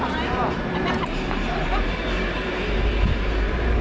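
Steady low rumble on the microphone, with faint indistinct voices in the first second or so and a sharp knock a little over three seconds in.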